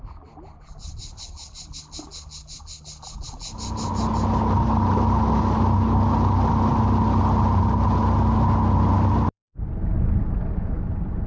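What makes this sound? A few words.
cicada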